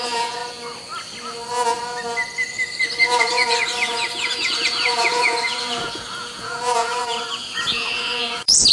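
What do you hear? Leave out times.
A hummingbird feeding: the buzzing hum of its wings, swelling and fading in pulses, with sharp chip calls and a quick run of ticks.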